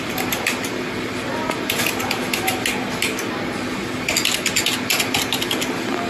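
Typing on a wireless computer keyboard: short key clicks in irregular runs, with a steady low hum underneath.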